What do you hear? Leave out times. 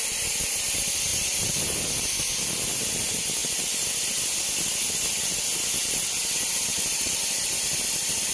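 Sawmill band saw cutting lengthwise through a teak log as the carriage feeds it past the blade: a loud, steady hiss with a high whine over the motor.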